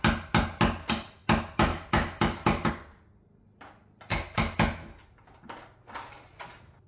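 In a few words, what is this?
hammer and chisel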